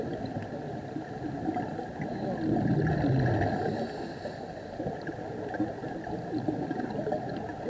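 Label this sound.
scuba bubbles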